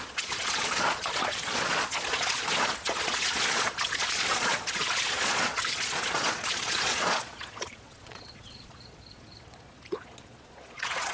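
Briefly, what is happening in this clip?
Muddy water splashing and sloshing as it is scooped by hand out of a shallow pool and flung aside, in rapid, repeated splashes.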